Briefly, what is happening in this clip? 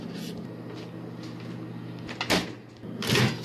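A microwave oven running with a steady low hum, under scattered clinks and knocks of dishes and containers being handled.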